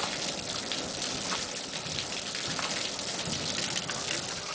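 Water spraying steadily from a garden hose and splashing over calves' muzzles and into a metal stock tank.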